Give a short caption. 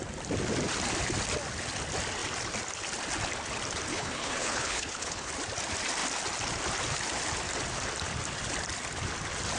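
Wind buffeting the microphone.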